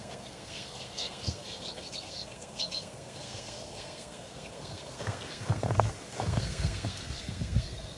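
A large flock of bramblings calling, many short, high flight calls overlapping, thickest in the first half. In the last few seconds a run of loud, low fluttering thumps comes in under the calls.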